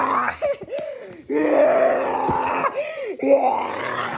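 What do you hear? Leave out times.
A child's voice making loud, strained groaning cries without words: three long cries, one after another, playing out a scuffle between toys.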